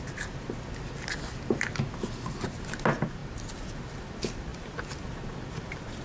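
Hands pressing and molding Play-Doh onto a plastic toy ice cream cone: quiet soft handling with scattered light clicks of the plastic, the sharpest about two and a half seconds in.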